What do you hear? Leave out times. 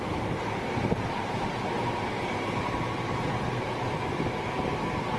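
HST passenger train running along the line, heard from on board as a steady rolling rumble.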